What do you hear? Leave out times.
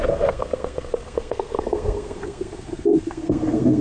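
Muffled underwater sound heard through a camera's waterproof housing: a low gurgling rumble scattered with short crackling clicks.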